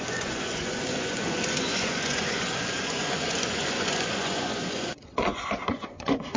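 Garden-scale model streetcar running along its track: a steady rolling noise with a faint steady motor whine. About five seconds in, the sound cuts out and gives way to a run of sharp clicks and knocks.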